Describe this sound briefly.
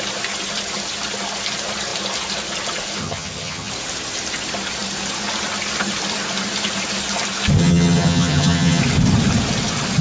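Steady heavy rain, with two rolls of thunder.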